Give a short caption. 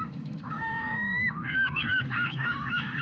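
Geese honking.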